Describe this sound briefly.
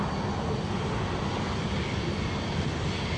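Steady rumble of a heavy loaded coal train rolling by: the wheels of its coal hopper cars running on the rails.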